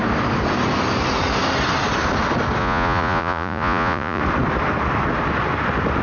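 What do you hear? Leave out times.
Steady road and engine noise of small cars driving together, heard from a moving car with an open window.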